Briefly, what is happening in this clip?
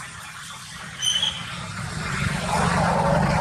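A motor vehicle passing.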